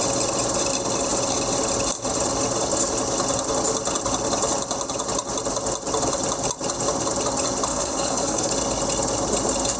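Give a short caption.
Metal lathe running steadily with a Yamaha YTX125 wheel hub spinning in the chuck while a cutting tool bores out the aluminium weld built up in its bearing seat: a steady machine hum and whine over a rattling cutting noise. The machining trues an oversized, loose bearing seat so the hub bearing fits tight again.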